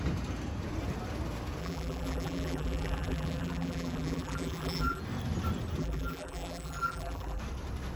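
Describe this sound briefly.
Ride noise heard from inside a moving city bus: the engine running with a steady low rumble under road and tyre noise, and busy street traffic outside.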